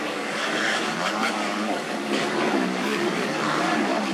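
Engines of several standard-class underbone (bebek) race motorcycles revving hard. Their pitches rise and fall and overlap as the bikes pass close by.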